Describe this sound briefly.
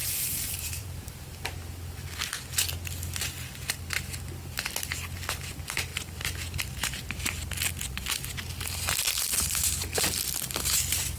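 Thin plastic zip-lock bag crinkling as it is handled and opened, with many small sharp clicks and patters as foam beads are poured from a plastic container and the bag.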